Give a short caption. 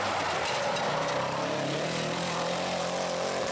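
Rally cars at full throttle on a gravel stage, engines revving high.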